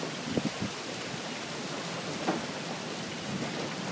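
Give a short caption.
Monsoon thunderstorm: steady rain falling.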